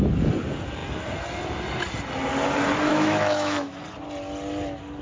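Toyota Supra sports car driven hard through an autocross course: a loud burst at the start, then the engine note and tyre noise build as it passes close. The sound drops off sharply about four seconds in, leaving a fainter, steady engine tone as the car pulls away.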